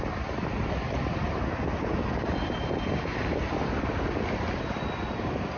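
Freight train cars rolling past: a steady rumble of steel wheels on rail, with frequent short clicks and clanks through it.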